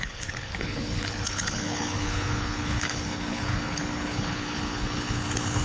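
Outdoor unit of a 2006 Heil 3-ton heat pump running with a steady hum and low rumble. A few light clicks fall over it.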